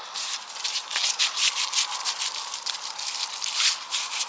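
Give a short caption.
Gloved hands working dough in a bowl and rolling it into a ball.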